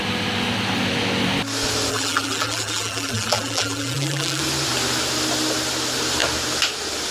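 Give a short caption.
Steady fan-like hiss with about seven sharp clicks scattered through, some in close pairs: hands pressing plastic clips and a rubber body plug into place on a car's bare rear quarter panel.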